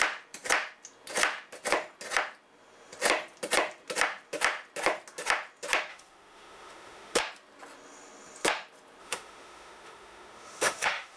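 Chef's knife slicing a cucumber into thin rounds, each stroke knocking on the cutting board. The chops come in a quick run of about two a second for roughly the first half, then a few scattered ones.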